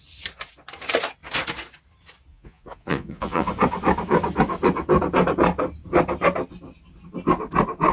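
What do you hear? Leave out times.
Scissors cutting fabric: a quick run of short snips and scrapes.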